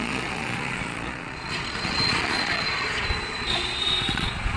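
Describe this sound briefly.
Road traffic.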